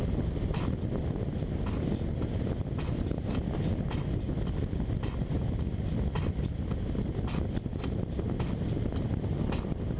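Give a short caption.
Motorcycle riding at road speed: a steady low rumble of wind on the microphone, engine and tyres, with frequent short crackles throughout.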